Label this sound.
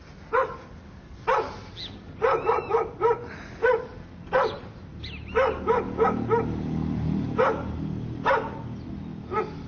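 dog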